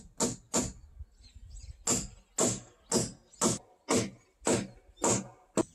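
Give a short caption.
Repeated blows of a hand tool on a peeled pine log rafter.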